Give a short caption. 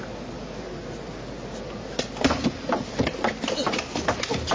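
Table tennis rally: the celluloid ball clicks sharply off rackets and table in quick exchanges, over a steady crowd murmur in the hall.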